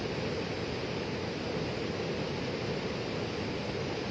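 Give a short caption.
Brown floodwater from a burst dam rushing past in a fast, churning torrent with large standing waves: a steady, unbroken rush of water.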